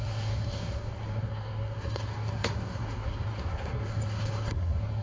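Soft rustling and scraping of an album's card packaging and plastic sleeve being handled, with one sharp click about two and a half seconds in, over a steady low electrical hum.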